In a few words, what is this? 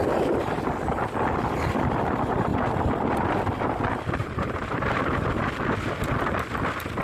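wind noise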